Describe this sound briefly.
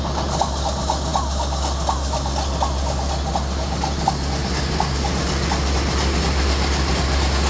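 Ship's engine-room diesel machinery running steadily and loudly: a deep constant hum with a fast, even ticking clatter on top.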